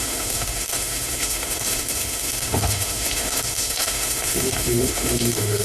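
Onions sizzling and crackling in hot oil in a saucepan, beginning to burn a little.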